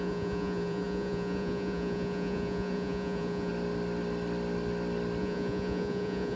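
Induction motor run as a capacitor-excited generator, spun by its prime mover and generating about 230 volts: a steady machine hum with several fixed tones over a hiss.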